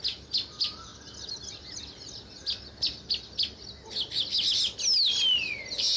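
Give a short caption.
Male baya weaver chirping and chattering at its hanging nest.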